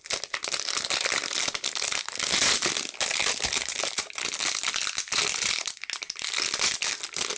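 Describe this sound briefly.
Hands opening a cardboard soap box and unwrapping the bar inside.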